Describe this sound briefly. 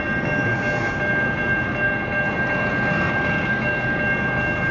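Double-stack intermodal freight cars rolling past on the rails in a steady rumble, over several high ringing tones held unchanged throughout.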